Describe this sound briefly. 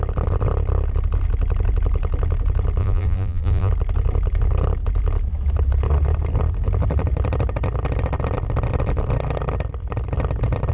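Honda Pioneer 500 side-by-side's single-cylinder engine running under way on a rough dirt trail, a steady low rumble with knocks and rattles from the bumps.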